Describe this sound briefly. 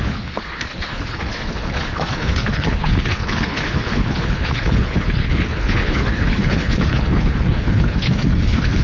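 Wind buffeting an action camera's microphone while riding a mountain bike down a rough dirt forest trail, with a steady low rumble and frequent small rattles and knocks from the bike over the ground.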